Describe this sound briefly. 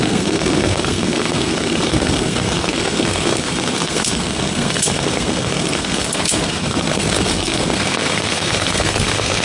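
Steady rain falling on leaf litter and ground, an even patter with scattered sharp ticks of single drops.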